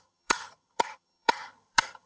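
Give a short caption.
A man laughing almost without voice, with a few faint wheezes.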